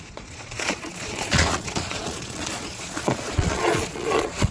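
Plastic wrap on bolts of quilting fabric crinkling as the bolts are handled and lifted from a cardboard box, with a few short dull knocks in the second half.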